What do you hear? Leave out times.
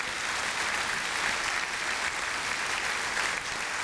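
Audience applauding steadily: dense, even hand-clapping from a large crowd.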